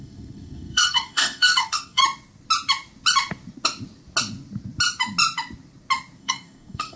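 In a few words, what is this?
squeaky toy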